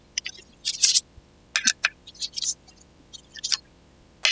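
Metal hex-key tool clicking against and scraping on the mounting bolts of a hydraulic disc brake caliper as it is fitted and tightened onto the fork. A brief scrape comes about a second in, then sharp clicks in ones and twos.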